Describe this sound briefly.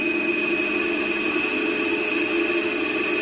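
Kenwood food processor motor. It runs in two short pulses whose pitch rises and falls as the blade spins up and down.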